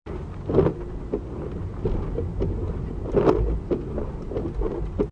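Road and wind noise inside a moving car: a steady low rumble with a couple of louder swells, about a second in and again around three and a half seconds. It cuts off abruptly near the end.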